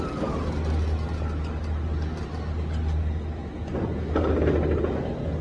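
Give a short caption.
Large diesel truck idling with a steady low hum.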